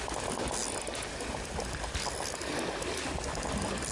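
Spinning fishing reel clicking while a hooked fish is fought on a bent rod, with a quick run of ticks in the first second and sparser clicks after that. Waves wash over the rocks underneath.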